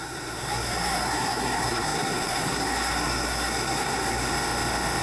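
EMU3000 electric multiple unit standing at an underground platform, its onboard equipment humming steadily: several fixed whining tones over a low rumble. The sound swells a little about half a second in, then holds level.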